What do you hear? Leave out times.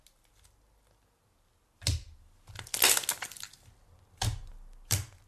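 Hands squeezing, stretching and folding thick slime with eyeshadow mixed in, giving loud, irregular crackles and pops as trapped air pockets burst.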